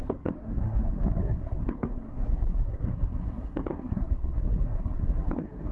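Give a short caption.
Aerial fireworks display: shells bursting in quick succession, many sharp bangs over a continuous low rumble of overlapping reports.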